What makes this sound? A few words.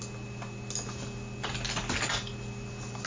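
keyboard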